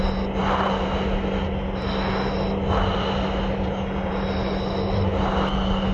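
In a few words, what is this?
aircraft engine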